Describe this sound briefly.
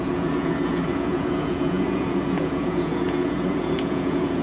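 A steady machine hum, like a fan or air conditioner, with a few faint clicks and taps as the stiff magnet sheets of a paper doll book are handled and a page is turned.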